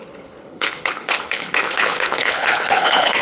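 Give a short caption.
Audience applause.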